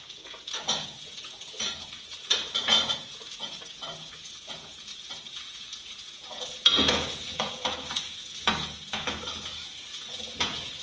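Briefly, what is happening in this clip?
Sliced carrots sizzling in oil with onions in a stainless steel saucepan. A metal spoon scrapes and clatters against the pan as they are stirred.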